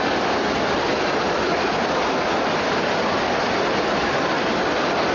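Steady din of a crowded hall: many people talking at once, blurred into one continuous noise.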